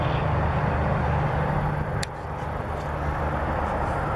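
Steady noise of distant interstate highway traffic, a constant wash of engine and tyre sound, with a brief click about two seconds in.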